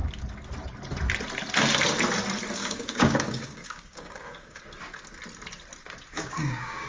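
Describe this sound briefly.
Water sloshing and running from the sediment housing of a whole-house well-water filter as it is unscrewed and drained into a bucket.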